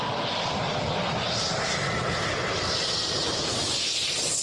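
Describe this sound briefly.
British Airways Airbus A380's four Rolls-Royce Trent 900 jet engines on final approach. A steady rushing drone grows louder as the airliner closes in.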